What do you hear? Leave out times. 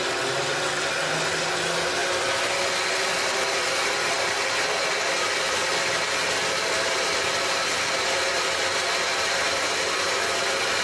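A 4x6 horizontal metal-cutting band saw, driven by a treadmill DC motor on a variable-speed controller, running and sawing through 3/4-inch 1018 steel.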